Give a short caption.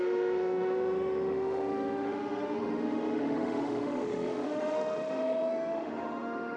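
Jaguar XJR-5 race car's 6.2-litre naturally aspirated V12 accelerating at full throttle. Its pitch climbs in long rising sweeps, broken by gear changes.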